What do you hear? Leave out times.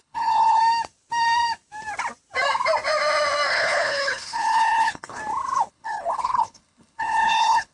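Turkeys calling.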